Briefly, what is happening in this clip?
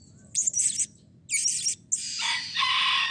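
Blue-crowned hanging parrot (serindit) calling repeatedly: short, very high, shrill chirps in quick runs separated by brief pauses.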